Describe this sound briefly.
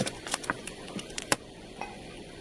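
Thin 500 ml PET plastic bottle crackling in scattered clicks and ticks as it is squeezed by hand to force water through a Sawyer Mini squeeze filter.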